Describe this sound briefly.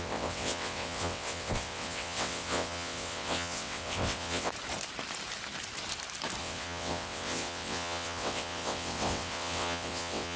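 Steady rain falling.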